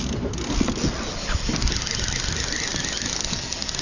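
Baitcasting reel being cranked to wind a fishing line in: a fast, fine ticking whir that starts about halfway through.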